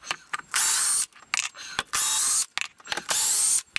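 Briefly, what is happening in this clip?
A hand rubbing and wiping over the rubber surround of a car-audio subwoofer.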